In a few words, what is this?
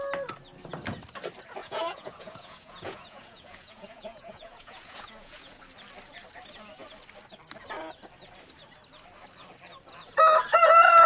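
rooster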